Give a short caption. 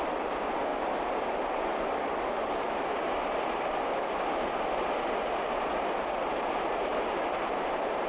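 Steady, loud rush of white water from a mountain torrent pouring across a rocky road, one continuous even noise with no breaks.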